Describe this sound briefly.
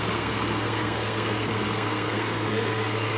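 Steady room noise: a low, unchanging machine hum under an even hiss.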